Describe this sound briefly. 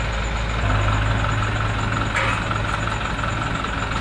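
Diesel engines of a Doosan DX55 excavator and a dump truck running steadily while the excavator digs and loads soil.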